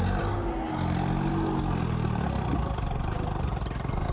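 Swaraj 855 FE tractor's three-cylinder diesel engine running at a medium throttle setting while the tractor works through loose dirt. The engine note is loud and steady, its pitch wavering slightly up and down.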